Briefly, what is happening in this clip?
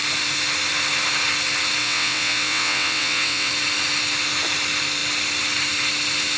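TIG welding arc burning steadily from a Vevor 210A TIG welder: an even hiss with a constant hum underneath.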